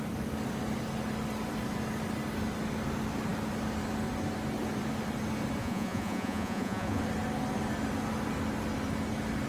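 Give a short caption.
Horizontal hydraulic baler running, a steady mechanical hum.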